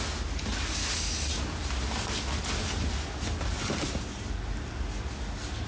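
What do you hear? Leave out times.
Cloth rustling and flapping as black work clothes are handled and shaken out.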